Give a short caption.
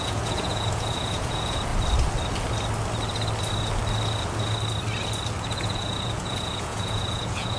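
Steady rain falling.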